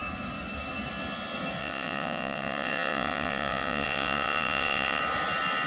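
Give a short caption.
Airbus A320's twin jet engines spooling up for take-off.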